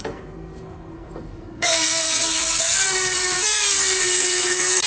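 Hand-held rotary tool with a small burr grinding notches into a steel knife blade's spine. It starts abruptly about two seconds in: a steady motor whine over a grinding noise, the pitch wobbling slightly as the bit bites. Before that only a faint click.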